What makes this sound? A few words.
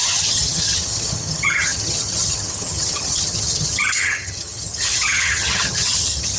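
tent fabric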